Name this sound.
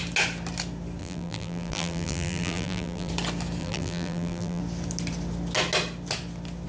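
playing cards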